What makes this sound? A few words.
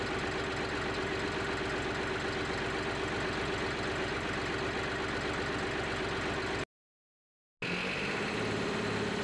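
tractor engine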